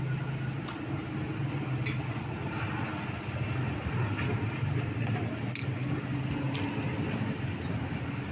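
Steady low hum of street traffic around a roadside food stall, with a few sharp clicks.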